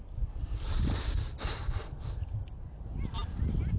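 Wind rumbling on the microphone, with a loud rustling scrape of wood chips about a second in, as the chips are dug into or stepped on.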